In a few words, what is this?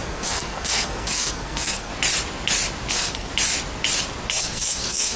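spray can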